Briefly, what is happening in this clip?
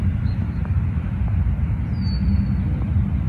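Gusty wind buffeting the microphone as a storm's shelf cloud moves in, a steady, uneven low rumble.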